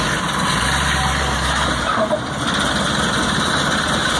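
Early Ford Bronco's engine idling at low revs while the truck sits on the rocks, with one short knock about halfway through.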